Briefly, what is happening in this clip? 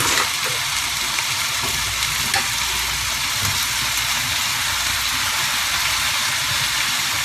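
Chopped leafy greens sizzling steadily in a frying pan on a gas burner, with light knocks from stirring.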